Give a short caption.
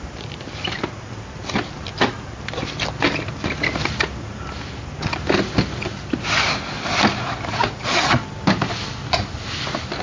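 A VHS tape and its sleeve being handled.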